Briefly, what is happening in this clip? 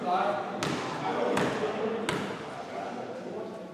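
Basketball bouncing a few times on a sports-hall floor, each bounce a sharp knock in a reverberant hall, over voices from the players and benches.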